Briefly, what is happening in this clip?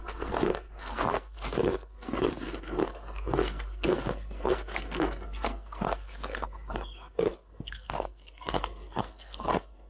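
Crushed clear ice crunched between the teeth.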